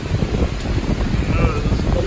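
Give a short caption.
Heavy rain and strong downburst winds, a steady rush of noise with low, shifting rumbling from gusts buffeting the phone's microphone.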